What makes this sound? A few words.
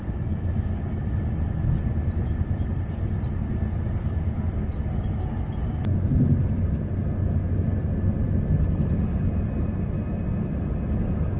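bus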